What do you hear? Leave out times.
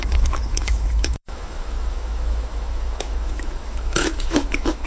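Close-miked eating sounds: a person chewing and swallowing soft cream cake, with many small wet mouth clicks and smacks and the occasional spoon tap, over a steady low hum.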